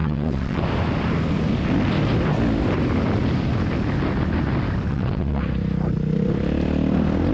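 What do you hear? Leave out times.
Dirt bike engine running hard, its pitch rising and falling as the throttle opens and closes.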